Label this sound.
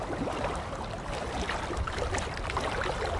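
aquarium water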